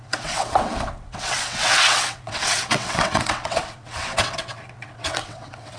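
Cardboard box being handled and opened: rubbing and scraping of cardboard as the box is turned over and its lid and inner flaps are pulled open, with a sharp knock about a second in.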